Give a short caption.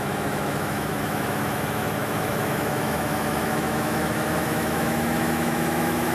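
Lada car engine running under throttle in third gear, spinning a jacked-up rear wheel with a studded tyre: a steady engine drone with wheel and driveline noise that grows gradually louder as the revs are brought up.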